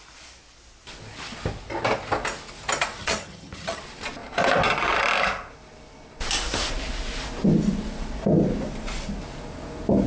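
Kitchen utensils clink and clatter as they are handled, followed by a short rustle. Then steel kitchen knives from a Henckels set are set down one at a time, three sharp metallic clinks that ring briefly.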